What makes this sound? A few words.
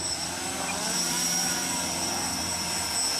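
model airplane motor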